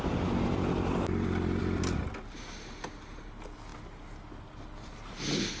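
Engines idling in traffic: a loud, steady low engine drone that stops abruptly a little over one and a half seconds in, leaving quieter engine and traffic sound.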